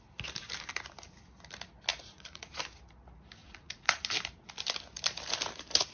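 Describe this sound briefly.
Thin clear plastic packaging crinkling and rustling as it is handled.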